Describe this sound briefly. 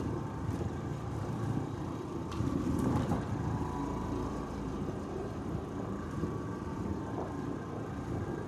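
Oreck Orbiter orbital floor machine running steadily, its motor humming as the pad scrubs carpet.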